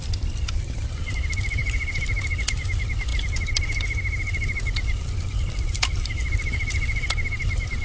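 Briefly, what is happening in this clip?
Bonfire burning with a steady low rumble and frequent sharp crackles and pops.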